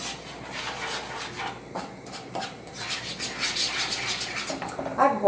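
Wooden spoon stirring and scraping around a nonstick frying pan of melted margarine, working a chicken stock cube until it dissolves, over a light sizzle. A brief louder sound comes near the end.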